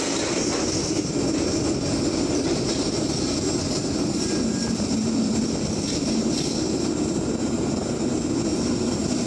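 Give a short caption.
Streetcar running along its rails, a steady loud rumble of wheels and running gear with a faint high squeal of wheels on the track.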